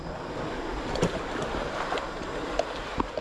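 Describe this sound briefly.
Kayak on the water, with irregular paddle splashes and knocks.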